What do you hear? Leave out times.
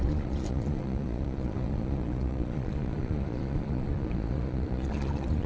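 Water sloshing and splashing as a man wades and works a fish net and a wooden stick in shallow muddy water, over a steady low hum.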